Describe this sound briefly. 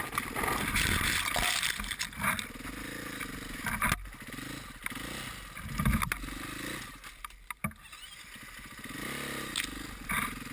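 KTM 500 EXC enduro bike's single-cylinder four-stroke engine running, its revs rising and falling as it is ridden slowly over rough forest ground.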